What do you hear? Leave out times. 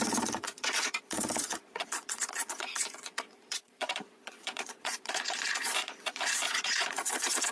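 Wallpaper scraper scraping water-soaked backing paper off a wall, in bursts of quick scraping strokes with short pauses between them.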